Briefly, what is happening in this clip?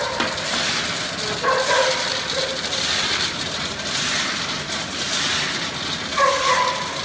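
Automatic bag filling and sealing line with its bucket elevator running: a steady mechanical clatter and hum.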